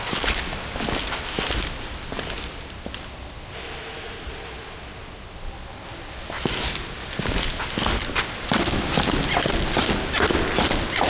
Walking Up Down Stairs Close
Walking up and down (with a micro) (tascamDR40) on a marble stairs in a large hall. big reverb rubber shoes.
Always open for feedback, always trying to learn.
fabric, feet, floor, foot, footsteps, hall, marble, rubber, shoes, stair, stairs, stairway, steps, walk, walking